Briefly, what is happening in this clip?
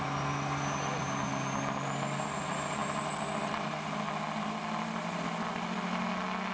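Diesel pickup engine held at high, steady revs while hooked to the pulling sled.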